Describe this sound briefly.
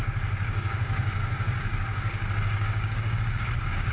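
Piper J-3 Cub's engine and propeller running at full power on the takeoff roll and climb-out: a loud, steady drone.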